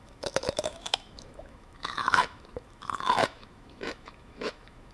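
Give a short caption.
A person chewing crunchy food close to the microphone.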